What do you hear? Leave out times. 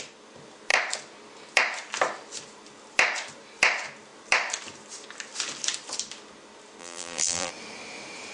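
A kitchen knife cutting through a stick of butter on its paper wrapper: soft scrapes.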